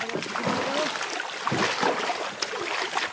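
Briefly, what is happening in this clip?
Water sloshing and trickling around a small boat moving along a shallow creek, with a few separate splashes and knocks from the boat being worked along.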